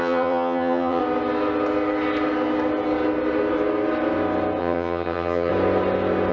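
Several ships' horns sounding together in long, overlapping blasts at different pitches; a deep horn joins about four seconds in.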